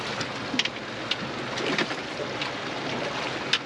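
Wind on the microphone and waves slapping against a fishing boat: a steady rushing noise with scattered small clicks and knocks.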